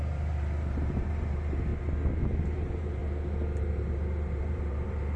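Hydraulic static pile driver's engine and hydraulic power pack running steadily, a loud low drone with a constant hum. A few brief clattering noises come through about one and a half seconds in.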